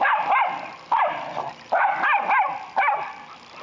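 Small dogs barking in play: a run of short, high-pitched barks, several in quick succession.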